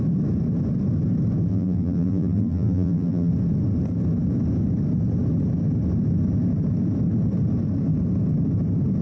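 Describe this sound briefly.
Jet engines of a SpiceJet Boeing 737 heard from inside the cabin during the takeoff roll: a loud, steady rumble.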